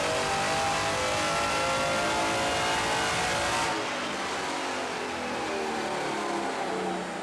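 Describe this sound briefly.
Supercharged Mercedes-Benz E63 AMG's M156 6.2-litre V8 making a full-throttle run on a chassis dyno.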